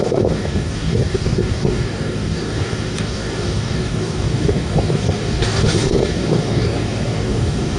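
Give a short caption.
Fendt 927 Vario tractor's 7.8-litre six-cylinder turbocharged diesel running steadily under the load of a full water tanker, growing gradually louder as it approaches, with a faint steady whine.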